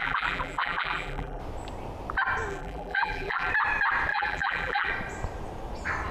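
Wild turkey gobblers gobbling in rapid rattling bursts: one gobble at the start, a longer run of gobbling about two and a half seconds in, and a fainter gobble near the end.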